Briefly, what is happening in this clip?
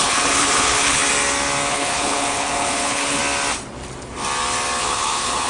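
Baseus cordless electric high-pressure car wash gun running steadily: a buzzing hum from its small electric pump motor over the hiss of the spray.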